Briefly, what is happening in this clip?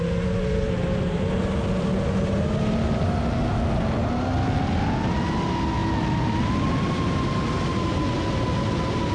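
FPV racing quadcopter's brushless motors whining in flight, heard from a camera on the drone over a steady rush of wind.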